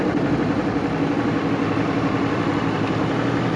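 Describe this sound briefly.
Motorcycle engines running at low speed and idling, with a few short revs as the bikes move off.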